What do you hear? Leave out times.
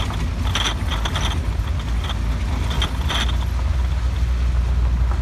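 Vehicle driving along a bumpy dirt road: a steady low rumble.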